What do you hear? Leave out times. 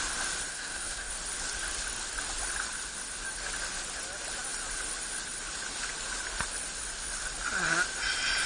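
Sea kayak being paddled on calm water.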